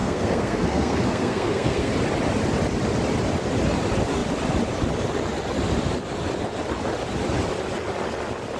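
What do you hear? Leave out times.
Steady rush of floodwater pouring over an overflowing reservoir spillway, mixed with wind buffeting the phone's microphone.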